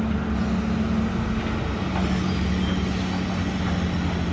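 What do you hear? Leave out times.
Heavy earthmoving machinery with its diesel engine running steadily.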